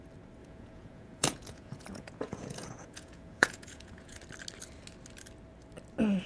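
Metal keys clinking and clicking against the small metal hooks of a leather six-key holder as a house key is fitted on, with two sharp clicks about one and a half and three and a half seconds in among lighter ticks and rustling.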